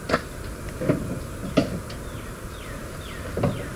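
Four irregular knocks and clunks as gear is handled at a pickup truck. From about two seconds in, a bird calls a run of short falling notes, about two a second.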